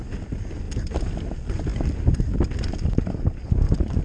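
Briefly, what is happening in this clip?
Mountain bike descending a dry dirt trail at speed: wind rumble on the microphone, with tyre noise on dirt and frequent rattles and knocks from the bike over bumps.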